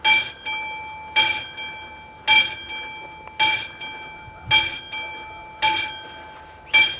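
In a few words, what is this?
crossing bell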